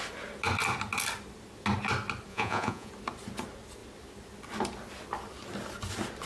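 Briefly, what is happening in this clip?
Screwdriver and hands working at a stubborn screw inside the opened plastic housing of a Dali Katch G2 speaker: irregular clicks, knocks and scraping.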